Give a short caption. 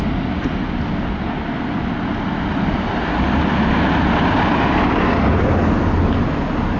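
Cars passing on a street.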